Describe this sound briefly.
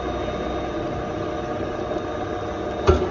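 Drilling machine spindle running as a machine tap cuts threads into a steel block, a steady mechanical hum with several steady tones whose sound shifts a few times.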